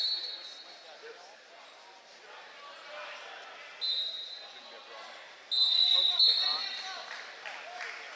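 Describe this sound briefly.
Wrestling shoes squeaking on the mat in several short, high-pitched squeaks.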